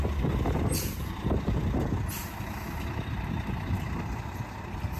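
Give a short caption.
Fire engine's diesel engine running as the truck rolls slowly past close by, with several short air-brake hisses.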